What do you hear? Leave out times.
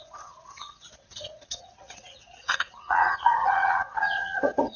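Chickens clucking around a farmyard.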